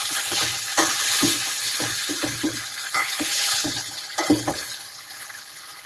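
Steel spoon stirring and scraping drumstick pieces, tomatoes and masala in a stainless steel pan, with irregular clinks and scrapes, while the masala sizzles. The sizzle is loudest in the first few seconds and dies down after about four seconds.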